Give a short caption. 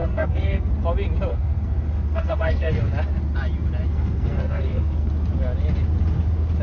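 Steady low rumble of a van's engine and road noise heard from inside the cabin.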